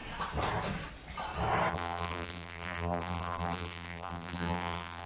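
Two dogs, an American Staffordshire terrier and a Boston terrier, making dog sounds in uneven bursts during rough play, with the loudest burst shortly before the end.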